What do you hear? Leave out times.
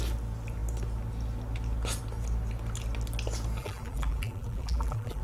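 Close-miked chewing of a ripe fresh fig: soft wet squishing and smacking mouth clicks, irregular and scattered, over a steady low hum.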